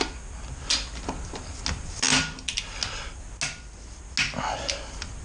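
Click-type torque wrench tightening lug nuts to 100 foot-pounds: about eight short, sharp clicks and knocks at irregular intervals, the wrench clicking as the nuts come up to torque.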